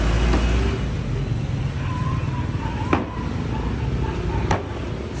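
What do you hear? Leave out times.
Roadside traffic noise.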